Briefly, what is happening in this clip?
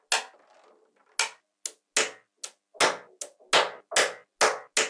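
Small metal magnetic balls snapping onto a magnetic-ball structure with sharp clicks.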